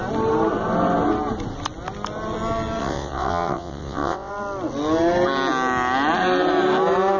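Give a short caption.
Herd of black beef cattle mooing, many calls overlapping one another with hardly a break.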